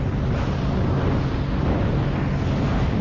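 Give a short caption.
Sea-Doo GTI 130 jet ski's four-stroke Rotax 4-TEC engine running steadily under way, with water spray and wind rushing over the microphone.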